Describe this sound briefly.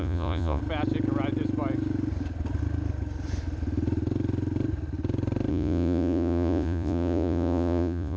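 Yamaha TT-R230 dirt bike's air-cooled single-cylinder four-stroke engine running hard on a trail.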